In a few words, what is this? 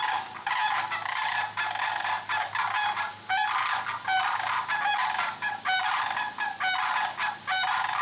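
crane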